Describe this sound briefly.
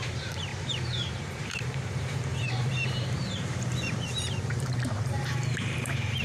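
Ducklings peeping.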